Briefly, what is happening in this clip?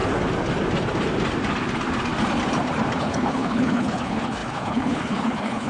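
DR class 52 steam locomotive 52 7596, a two-cylinder 2-10-0 freight engine, running past with its passenger coaches in a steady, loud rumble of locomotive and train on the rails.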